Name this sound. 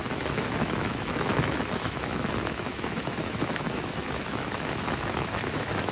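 rain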